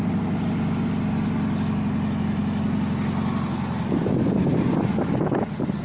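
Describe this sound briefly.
The Gazelle replica kit car's engine runs steadily with an even low hum.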